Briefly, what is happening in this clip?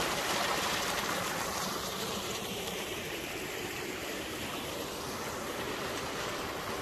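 Water gushing from an irrigation tubewell's outlet pipe into a concrete tank and channel: a steady rushing.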